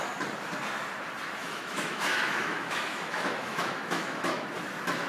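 Ice hockey play at close range: skate blades scraping and carving on the ice, with sharp clacks of sticks and puck scattered through it. A louder scrape about one and a half seconds in.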